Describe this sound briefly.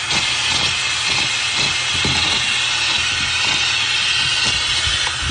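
Balloon air hissing steadily through a tube into a paper model boxer-twin engine running without its flywheel, with irregular light clicks and taps from its paper pistons and crank as it struggles to keep turning over.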